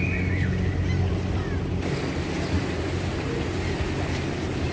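Sailing catamaran's inboard diesel engine running steadily as the boat motors through a narrow channel, with wind and water noise over it. A few short high chirps sound in the first second or two.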